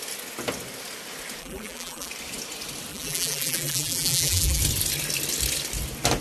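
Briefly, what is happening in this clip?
Water pouring and splashing into the tub of a top-load washing machine as it fills, a steady rushing splash.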